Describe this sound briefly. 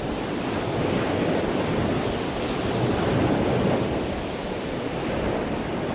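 Sea waves washing, with wind buffeting the microphone.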